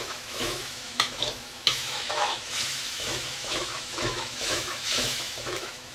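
Metal spatula stirring and scraping prawns and vegetables in a wok, with the sauce sizzling in the pan. The sound cuts off abruptly near the end.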